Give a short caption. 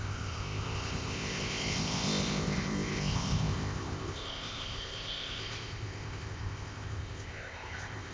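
Road traffic.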